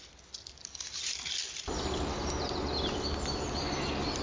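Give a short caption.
Thin, dry beech bark being peeled and picked off a half-rotten branch: faint, irregular short crackly tearing sounds.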